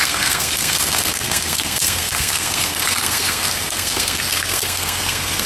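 Hands squeezing and rubbing a sticky chili marinade into raw pig head meat: soft wet squelches with scattered small clicks, one sharper click about 3.5 seconds in.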